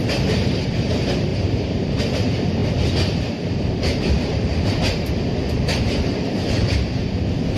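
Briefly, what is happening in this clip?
Passenger train running along the track: a steady loud rumble of wheels on rails, with frequent irregular clicks as the wheels pass over rail joints.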